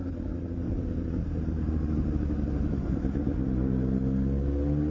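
Suzuki GSX-S750's inline-four engine through an Akrapovic slip-on megaphone exhaust, running under way and then climbing in pitch as the bike accelerates over the last couple of seconds.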